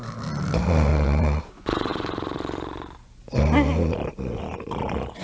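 People snoring in an exaggerated, comic way: a few long, low snores in a row.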